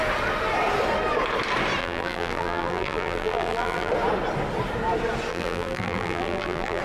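Indistinct voices of spectators chatting in an ice rink, with a few short sharp knocks from the ice.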